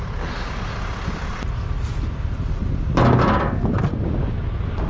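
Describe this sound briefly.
Tow truck's engine running with a steady low rumble.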